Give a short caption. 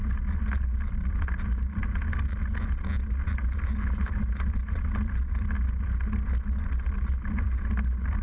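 Steady low rumble of wind buffeting and road vibration picked up by a camera mounted on a mountain bike's seatpost, with the knobby rear tyre rolling on paved road.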